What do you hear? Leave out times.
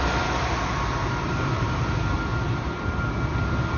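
Three-head wide belt sander running.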